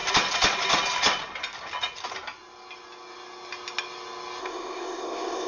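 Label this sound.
power hammer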